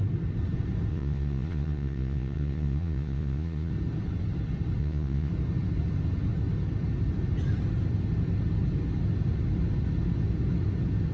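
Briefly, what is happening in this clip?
Cabin noise inside a Boeing 777-300 airliner on approach to landing: a steady low rumble of jet engines and airflow, with a faint steady high whine above it.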